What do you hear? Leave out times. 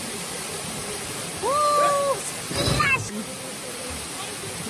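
Steady rushing of Annandale Waterfall.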